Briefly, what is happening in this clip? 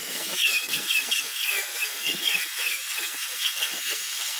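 Angle grinder with a toothed disc cutting into wood spinning on a lathe: a steady high hiss of cutting over the grinder's high motor whine, which wavers up and down in pitch as the disc bites.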